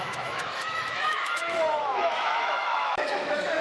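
A handball bouncing on an indoor court floor amid players' shoes squeaking and voices calling out, all echoing in a large sports hall. One sharp thump comes a little after three seconds.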